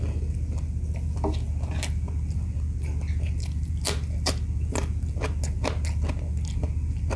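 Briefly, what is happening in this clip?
Close-miked chewing and crunching of fried shrimp and raw vegetables, with many sharp crunches and mouth clicks scattered throughout, over a steady low hum.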